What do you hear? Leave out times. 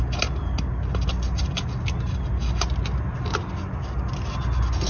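Small metallic clicks and scrapes from fingers working the breaker points inside an open distributor on a 1937 Plymouth flathead six, over a steady low rumble.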